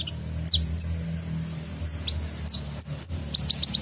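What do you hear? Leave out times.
Male Van Hasselt's sunbird (kolibri ninja) singing a fast string of sharp, high chirps and short downward-slurred notes.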